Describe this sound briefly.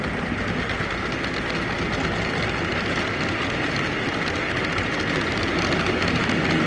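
Model freight train running along the layout's track: a steady rumble and rattle of wheels on rails that grows louder as the wagons come close.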